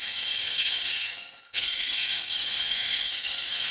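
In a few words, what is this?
electric blower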